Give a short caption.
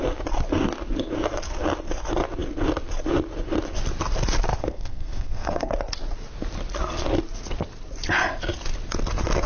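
Close-miked biting and chewing of a chunk of soft, snowy freezer frost: a dense, continuous run of quick crunches and crackles.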